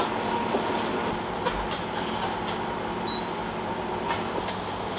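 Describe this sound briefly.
Restaurant kitchen at work.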